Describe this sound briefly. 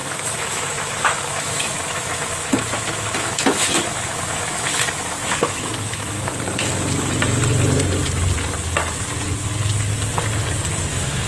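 Chicken adobo with potatoes simmering and bubbling in a wide pan, with scattered sharp clicks of a utensil against the pan as it is stirred.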